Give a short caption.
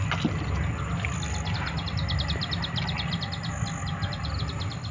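Outdoor rural ambience: a steady low rumble and a thin, steady high whine.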